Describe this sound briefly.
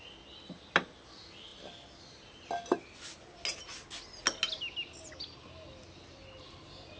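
Food sizzling in hot oil in a pan, with a spatula stirring and scraping against the pan.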